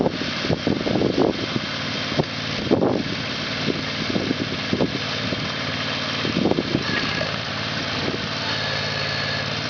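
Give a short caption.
Shannon Solo remote-control loader's engine running steadily while it drives an Augertorque 1200 hydraulic earth auger boring a post hole.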